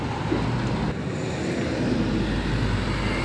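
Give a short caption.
Street traffic with heavy vehicles such as trucks driving by, their engines running as a steady rumble.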